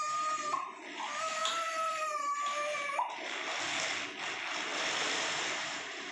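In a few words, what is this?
baby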